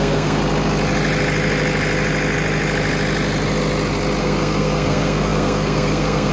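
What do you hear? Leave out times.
Massey Ferguson 385 4x4 tractor's diesel engine running steadily under load while pulling a rotavator through the soil.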